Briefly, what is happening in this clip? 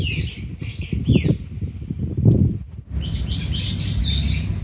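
A small songbird singing in two bouts of quick, falling notes.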